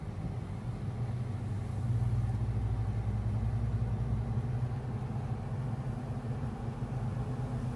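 Car engine and road noise heard from inside the cabin while driving, a steady low rumble that grows a little louder about two seconds in.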